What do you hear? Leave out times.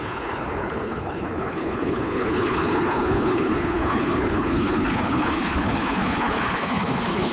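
Boeing 737 airliner's jet engines on final approach, passing close by. The engine noise swells.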